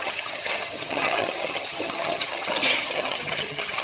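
Many fish crowded inside a drawn fishing net, thrashing at the surface: a continuous, dense splashing of shallow water.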